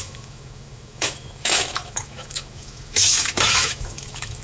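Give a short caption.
A metal spoon clinking and scraping against a stainless steel cooking pot, in scattered separate knocks.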